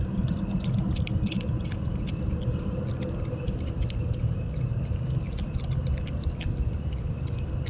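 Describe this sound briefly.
Virginia opossum chewing food at a feeder: a long run of irregular wet clicks and crunches, over a steady low hum.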